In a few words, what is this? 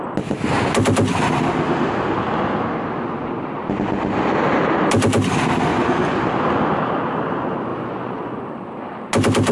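machine gun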